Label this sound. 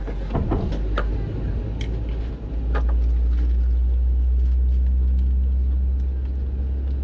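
aircraft cabin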